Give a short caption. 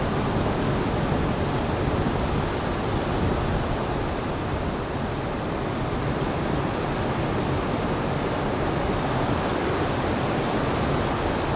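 Heavy thunderstorm downpour.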